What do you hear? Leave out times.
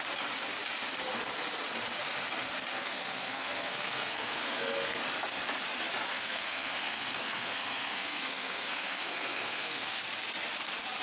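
Thin meat cutlets sizzling in oil on a flat steel teppanyaki griddle, a steady hiss.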